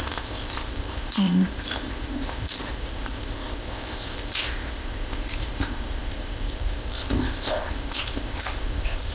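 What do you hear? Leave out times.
A person chewing and biting roast turkey meat off the bone, close up, with wet mouth clicks scattered through.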